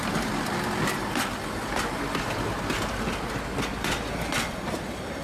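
Narrow-gauge diesel railbus rolling slowly past at close range and moving away: a steady low engine rumble, with the wheels clicking over rail joints at irregular intervals, one or two a second.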